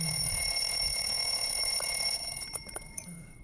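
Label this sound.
alarm clock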